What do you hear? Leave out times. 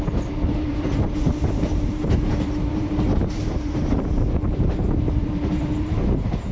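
Electric multiple-unit suburban train running, heard from its open doorway: a loud steady rumble of wheels on the track with frequent clicks.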